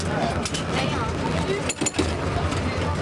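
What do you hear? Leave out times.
San Francisco cable car running along its track: a continuous low rumble with scattered clanks from the car on its rails and cable, with passengers' voices mixed in.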